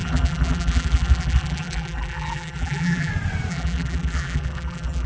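Passing road traffic: a motor vehicle's low engine rumble that swells about a second in and then slowly fades.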